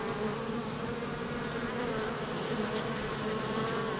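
A crowd of Western honeybees buzzing at the hive entrance as they mob a captured hornet: a steady, many-voiced hum with a clear tone that wavers slightly.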